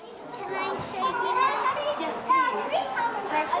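A group of young children talking over one another, their high voices overlapping, fading in over the first half second.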